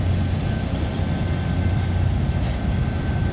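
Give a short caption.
LORAM rail grinder train passing slowly.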